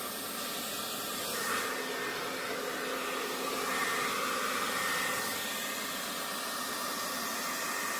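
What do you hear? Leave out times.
Handheld hair dryer running continuously, blowing air across wet acrylic paint on a canvas to spread it. A thin steady whine rides over the rush of air, which swells and dips slightly as the dryer is moved about.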